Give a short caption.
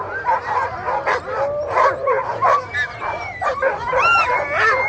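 A pack of sled dogs yipping, whining and barking, many voices overlapping in a dense, continuous din.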